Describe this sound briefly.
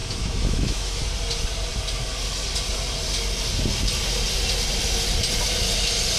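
GWR 4900 Class 'Hall' 4-6-0 steam locomotive running slowly past at close range, with a steam hiss that grows louder as it draws alongside. Scattered sharp clicks and clanks from the wheels and motion over a low rumble.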